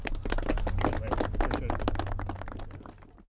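A group of people clapping in applause, fading near the end and then cutting off suddenly.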